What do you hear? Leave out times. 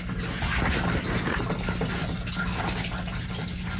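Paper pages of a colouring book being turned and smoothed flat by hand: a few soft, short swishes and rustles over a faint steady hum.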